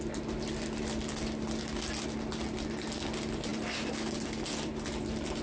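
A dog at a treat, making faint, irregular crunching and rustling sounds over a steady low hum.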